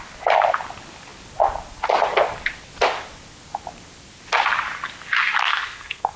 Mont-Saint-Guibert, Belgique - Earthworms eating
On the all-animals-eating collection, this strange recording is about earthworms. These are earthworms eating. There's normally no noise or quite nothing with earthworm, but I was completely atracted to disclose their secret life. So, to succeed, I made a strategy. I buried two adjoined contact microphones in a very packed mold. Around the microphones, I disposed a layer of coffee ground, as I know earthworm love wet and cold coffee ground. It was a trap and a gift to them, in aim to attract them near the microphones. I deposited three nervous earthworm on the summit of a jam jar. I let them dig in the mold. They immediatly plunged near the coffee and eat it. It makes this extremely strange sound.
On this recording, I made no alteration, but in fact I really can't explain why it makes these kind of noises. Perhaps ground small collapses and crushing is a kind of important thing in a earthworm existence.